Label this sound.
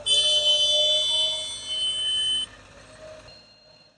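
tractor engine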